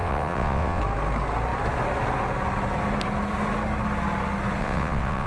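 Modified GAZ-66 off-road truck's engine running steadily under load as the truck drives over rough forest ground. There is one short click about two and a half seconds in.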